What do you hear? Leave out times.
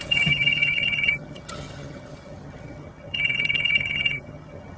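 Telephone ringing with a fast warbling two-tone trill.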